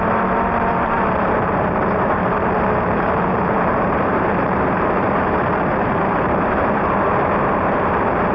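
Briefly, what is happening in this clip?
DJI Phantom quadcopter's electric motors and propellers whirring steadily, picked up close by a camera mounted on the drone as it climbs and hovers.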